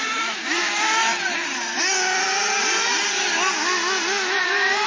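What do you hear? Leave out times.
Several nitro-powered 1/8-scale Losi late model RC cars lapping the track, their small glow-fuel engines whining and revving up and down over and over as they brake into and power out of the turns.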